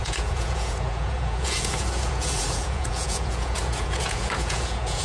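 Paper rustling and sliding as a paper tag is handled and tucked into a pocket of a handmade paper journal, with a couple of light ticks shortly after the start and another about four and a half seconds in.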